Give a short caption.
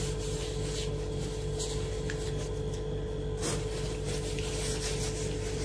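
Metal fork clicking and scraping against a plate while eating, in scattered taps. A steady low hum runs underneath.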